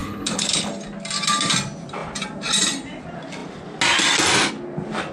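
Steel rods clinking and scraping against a metal bench vise and steel workbench as they are handled: several short bursts, the loudest about four seconds in.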